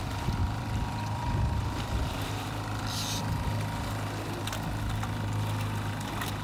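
Boat's outboard motor running steadily at trolling speed, a low even hum.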